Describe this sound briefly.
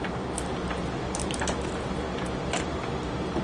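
Loose chainsaw chain clinking and rattling as its links are lifted off the guide bar by hand.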